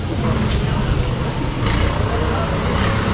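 Busy street-market ambience: background chatter of many passers-by over a steady rumble of motor traffic.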